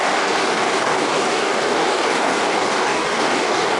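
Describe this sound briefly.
Shallow river rapids rushing and splashing over boulders: a steady, even rush of water with no let-up.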